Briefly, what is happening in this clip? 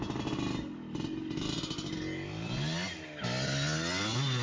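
Dirt bike engine running at low speed, its pitch rising and falling with the throttle.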